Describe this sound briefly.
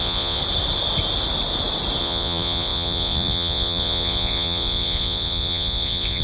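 Steady high-pitched chorus of insects, unbroken, over a low rumble.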